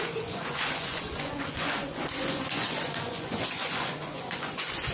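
A series of short rustles as a stack of paper or thin plastic sheets and the things in a wooden wardrobe are handled and moved, about one a second.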